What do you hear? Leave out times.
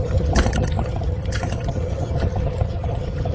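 Bicycle tyres rolling over a gravel trail, with a steady low rumble of wind on the action camera's microphone and frequent irregular clicks and rattles from gravel and the bike. A faint steady hum runs underneath.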